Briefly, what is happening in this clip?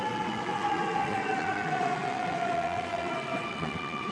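Sydney Trains Millennium (M-set) double-deck electric train arriving and slowing.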